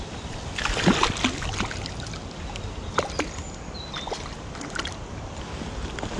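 Rustling and a scattered run of sharp clicks from hands, sleeve and bankside grass being handled close to the microphone, busiest early on and again around the middle, over a low steady background rumble. A short high chirp sounds about three and a half seconds in.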